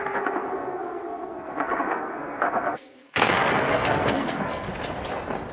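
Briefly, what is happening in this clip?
Gunfire crackling, many rapid shots over a noisy background.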